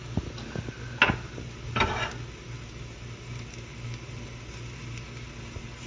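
Pancake batter sizzling faintly in hot butter in a stainless steel frying pan, with a few light clicks and a short rustling scrape a little over one and a half seconds in.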